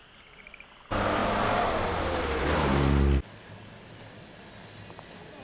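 Car engine running loudly for about two seconds, its pitch dipping and then rising as it revs, cutting off suddenly.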